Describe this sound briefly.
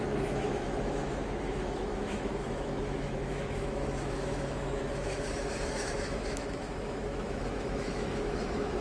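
Passenger sleeper coaches of a long train rolling past at speed: a loud, steady rumble of wheels on the rails.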